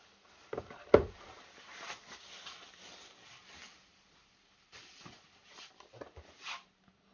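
Handling noise from unpacking a boxed model railway coach: bubble wrap and plastic packaging rustling as the box is pulled out and turned in the hands, with one sharp knock about half a second in.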